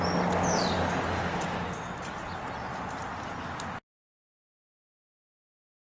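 Steady outdoor background hiss with a few short, high bird chirps in the first second; it grows quieter about two seconds in, and the sound cuts off to dead silence just after four seconds.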